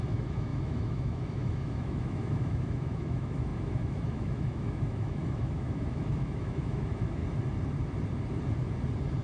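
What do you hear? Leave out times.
Jet airliner's engines at takeoff thrust heard from inside the cabin: a loud, steady, low rumble through the takeoff roll, liftoff and initial climb.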